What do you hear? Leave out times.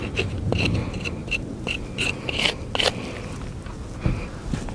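Hoof pick scraping the sole of a pony's lifted front hoof: a quick run of short, faint scrapes.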